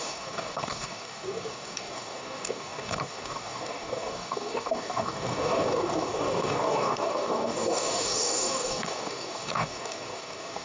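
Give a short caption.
Underwater scuba breathing through a regulator.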